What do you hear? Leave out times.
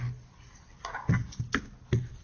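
A person coughing and clearing the throat several times.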